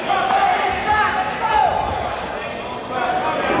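Spectators' voices in a gym crowd, several people talking and calling out at once.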